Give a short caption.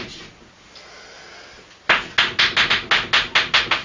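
Chalk tapping and scraping on a blackboard as characters are written.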